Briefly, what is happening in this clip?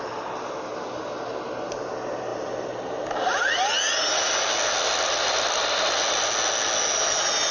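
A vacuum on the saw's dust port runs steadily.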